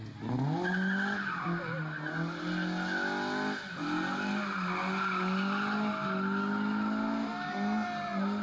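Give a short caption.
Classic Alfa Romeo saloon's engine revving up and down over and over as the car is thrown around in tight circles, its tyres squealing and skidding on the asphalt.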